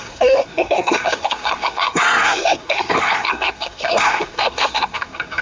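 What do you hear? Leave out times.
A child giggling and an old man wheezing and breathing hard, in short breathy bursts, with rustling through leafy plants.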